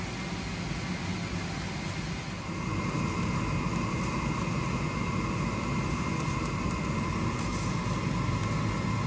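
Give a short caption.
Boeing 777-300ER's jet engines heard from inside the cabin as the airliner taxis: a steady low hum with a constant whine on top.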